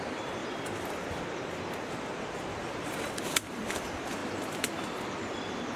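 Steady rush of a flowing stream, with footsteps through forest undergrowth and a few sharp snaps of twigs a little past halfway.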